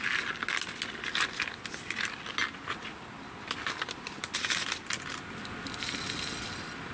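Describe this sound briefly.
Whole dry spices, such as peppercorns and mustard and coriander seeds, spooned into empty glass jars: scattered light rattles and ticks of small hard seeds against the glass, some in quick clusters.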